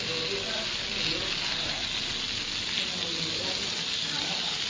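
Coconut-rice batter sizzling steadily in the hot round cells of a cast-iron kanom krok pan, an even frying hiss.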